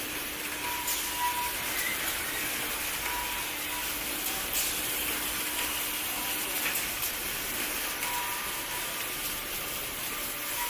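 Automatic maxi-roll band saw cutting machine and its log conveyor running: a steady machine din with a low steady hum, short recurring whines every second or two, and a few sharp clicks.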